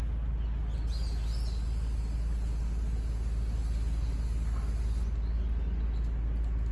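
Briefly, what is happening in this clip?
A steady low rumble.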